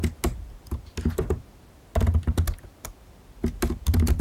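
Typing on a computer keyboard: quick runs of key clicks with short pauses between them, as a prompt is typed into a terminal.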